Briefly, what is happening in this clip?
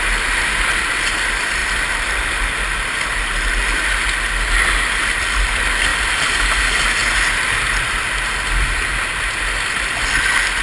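Steady rush of river rapids: a continuous wash of white water.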